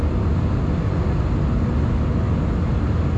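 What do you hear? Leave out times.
Airbus A320 cabin noise from a window seat over the wing while climbing after take-off: steady engine drone and airflow rush, deepest in the low range, with a faint steady hum.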